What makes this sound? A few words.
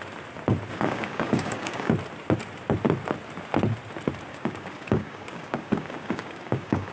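rain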